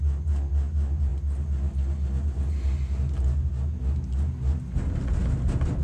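Steady low rumble inside a moving cable-car gondola, with a rapid rattling clatter near the end as the cabin rolls past a support tower's sheaves.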